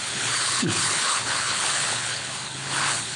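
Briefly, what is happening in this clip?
Loose soil being scraped and shuffled.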